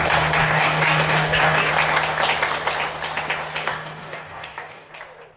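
Congregation applauding, the clapping growing steadily quieter and dying away near the end, over a low steady hum.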